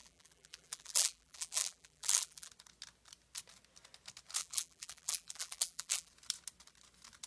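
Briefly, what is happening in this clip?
Plastic Dreidel 3x3 twisty puzzle (Fengshi LimCube) being turned by hand while it is scrambled: irregular clicks and clacks of its layers turning, with a few louder snaps.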